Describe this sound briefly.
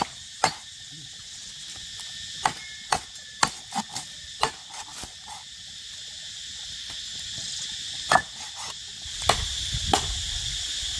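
A cleaver chopping raw snake meat on a board.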